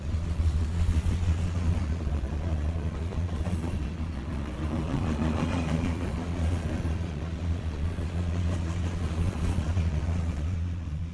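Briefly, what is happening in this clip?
Freight train of tank cars and a covered hopper rolling past close by: a steady rumble of steel wheels on rail with scattered clacking.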